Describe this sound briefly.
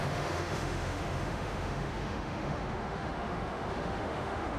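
Diesel shuttle buses driving past and pulling away, a steady mix of engine and road noise, with engine tones rising and fading as each bus goes by.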